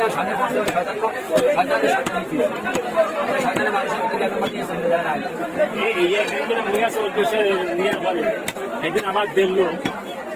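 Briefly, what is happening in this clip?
Many voices talking over one another in a busy crowd, with scattered short clicks and knocks, which fit the knife striking the wooden chopping block.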